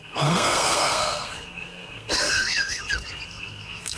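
A man blows out a loud, exasperated breath about half a second in, a long breathy sigh that starts with a short rising groan. A second, shorter breathy burst follows with a wavering whistle in it, and a couple of sharp clicks come near the end.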